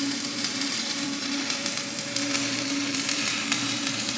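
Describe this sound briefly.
Stick (shielded metal arc) welding with a 7018 electrode, laying the final passes on a steel truck frame rail: the arc crackles steadily without a break.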